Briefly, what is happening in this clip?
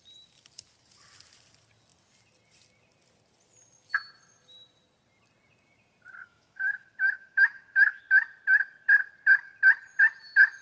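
Wild turkey yelping: two series of about a dozen evenly spaced yelps, each series getting louder, with a few single sharp notes in between.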